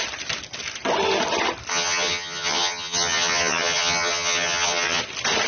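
Clear plastic garment bags crinkling and rustling as they are handled and pulled open, in irregular bursts.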